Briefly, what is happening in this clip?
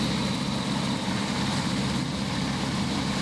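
Massey Ferguson 640 combine harvester running steadily while cutting wheat: a constant engine drone with its harvesting machinery working, unchanging in level.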